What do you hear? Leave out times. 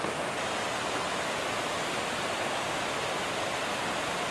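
Water falling from a tall artificial waterfall, spilling over a concrete wall: a steady, even rush of falling water.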